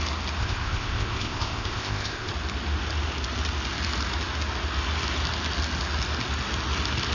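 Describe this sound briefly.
N-gauge model train (Kato's JR Kyushu 787 series) running on layout track.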